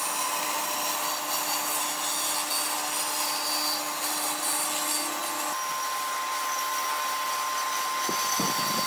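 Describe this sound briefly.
Band saw running and cutting a curve through a wooden tabletop, a loud, steady whine of blade and wood.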